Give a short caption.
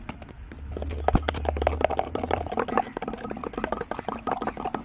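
A wooden stick stirring ragi flour and water in a small clay pot.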